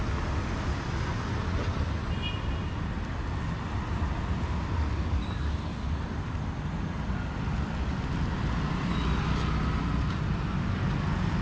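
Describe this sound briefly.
City street traffic: motor scooters, auto-rickshaws and cars running past in a steady low rumble.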